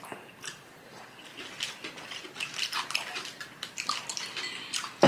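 Close-up eating and drinking sounds: sips and swallows from a glass and fingers picking at a sandwich on its paper wrapper, a scatter of soft wet clicks and smacks, with one louder short sound near the end.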